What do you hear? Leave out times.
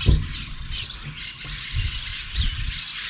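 Many birds chirping and calling at once, short overlapping calls with no pause, with a few low thumps underneath.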